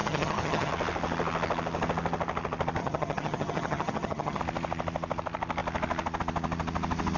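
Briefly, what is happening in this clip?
Bell 505 Jet Ranger X helicopter, its turboshaft engine and two-blade main rotor running steadily through an approach, a low hover and setting down on grass with the rotor still turning.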